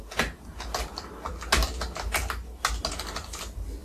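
Typing on a computer keyboard: an irregular run of quick key clicks as a short phrase is typed.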